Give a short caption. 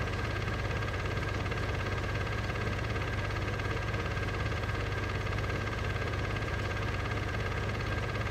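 Steady low hum and hiss that does not change at all. No car passing or revving can be heard; Standard 8 home movies were normally shot silent, so this is the transfer's background noise, not the race.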